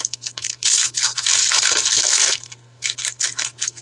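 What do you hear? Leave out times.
A hockey card pack being torn open and its wrapper crinkled.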